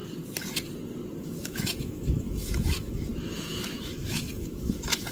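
A stack of Topps baseball cards being flipped through by hand: a soft slide and light flick of card stock each time a card moves to the other stack, about once a second, over a low steady hum.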